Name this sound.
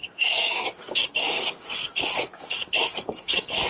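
hand plane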